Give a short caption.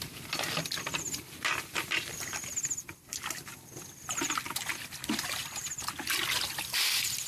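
Muddy ditch water being bailed with a plastic bucket.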